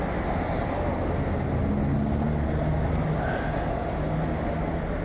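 Street traffic: a car engine close by over a steady rumble of road noise, swelling about one and a half seconds in and easing off later.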